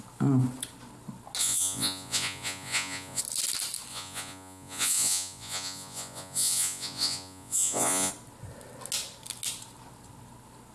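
Blue crab shell cracking and crunching as it is broken apart by hand: a string of short, sharp crackles and clicks over about ten seconds, with a few close-miked mouth sounds from eating.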